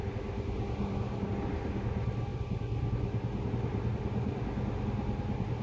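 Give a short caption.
Seibu 2000 series electric train running, heard from inside the car above its line breaker.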